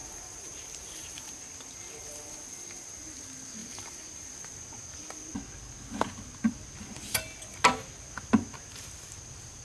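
Steady high-pitched insect drone, like crickets or cicadas, with a handful of sharp knocks in the second half.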